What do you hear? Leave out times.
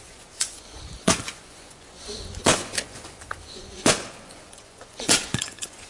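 An axe splitting firewood on a chopping stump.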